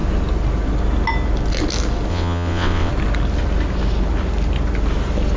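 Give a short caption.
Crisp, hollow fried panipuri (fuchka) shells crunching as they are cracked open and bitten.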